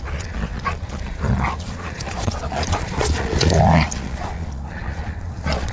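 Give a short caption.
Two giant schnauzers play-fighting.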